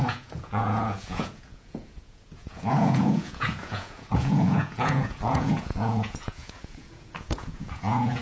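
Two dogs, a Staffordshire bull terrier and a Welsh collie–springer spaniel cross, play-fighting with repeated low play growls: about eight growls of half a second to a second each, with short pauses between.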